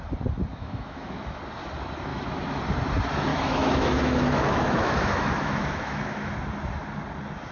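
Scania articulated lorry driving past at road speed: engine and tyre noise swell to a peak about four seconds in, then fade as it pulls away.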